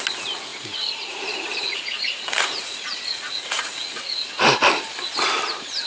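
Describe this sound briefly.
African wild dogs (painted wolves) feeding on a carcass: scattered sharp cracks and snaps of meat and bone being torn, loudest a few times, over high short falling chirps and a steady high pulsing note.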